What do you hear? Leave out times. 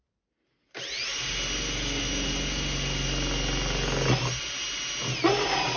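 Makita drill on its fast setting turning an Armeg Acceler8 hole cutter through a metal electrical back box.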